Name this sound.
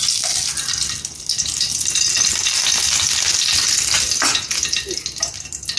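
frying oil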